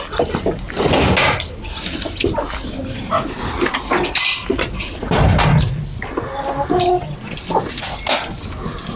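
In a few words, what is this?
chicken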